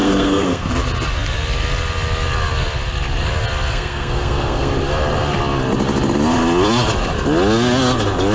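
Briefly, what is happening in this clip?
Yamaha YZ250 single-cylinder two-stroke dirt bike engine under way, revving up and falling off again and again as it accelerates and backs off around the track, over a steady low rumble.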